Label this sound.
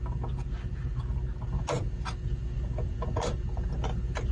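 clock parts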